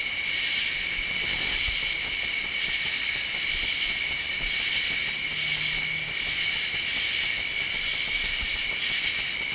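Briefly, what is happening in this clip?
Summer night insect chorus: a steady high trill with a pulsing, higher buzz layered over it.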